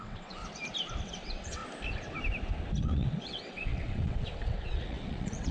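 Several songbirds chirping and trilling, one repeating a short note about three times a second that stops about a second in. Under them, uneven low rumbling of wind gusting on the microphone, strongest about halfway through.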